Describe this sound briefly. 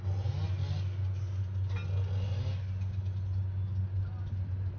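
Steady low drone of the diesel engine on a railway track-laying machine running continuously.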